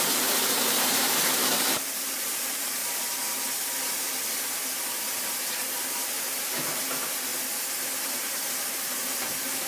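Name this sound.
hiss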